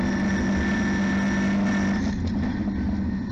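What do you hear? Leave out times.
Cupra TCR race car's turbocharged 2.0-litre four-cylinder, heard from the cockpit at full throttle, accelerating hard out of a slow corner with the pitch climbing and dropping back at each of several quick upshifts.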